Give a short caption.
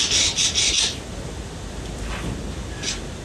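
Pastel pencil scratching in short strokes on pastel mat paper.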